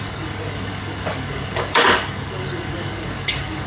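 A single sharp clack about halfway through, as a small kitchen item, here a salt container or its wooden lid, is set down on the benchtop, with a couple of faint ticks of handling. A low steady hum runs underneath.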